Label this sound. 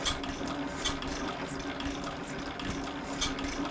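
stationary engine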